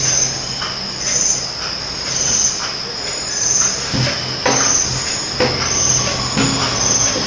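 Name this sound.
insect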